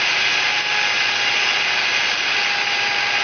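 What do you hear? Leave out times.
Angle grinder running steadily, a continuous motor whine, with a wooden stick held against its spinning disc, grinding the tip to a point with a gritty rasping.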